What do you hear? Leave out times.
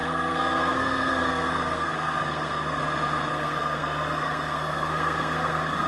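Aerocruiser SA-1100 hovercraft's engine and fans running steadily under way.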